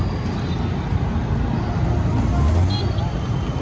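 Honda scooter riding through city traffic: a steady low rumble of engine and road noise with wind on the microphone, and traffic around it.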